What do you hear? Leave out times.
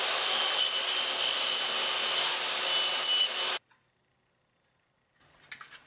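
Table saw running and ripping a narrow strip.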